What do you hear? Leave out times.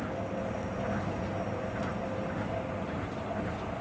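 Tokyo Monorail 2000 series train running at speed, heard from inside the car.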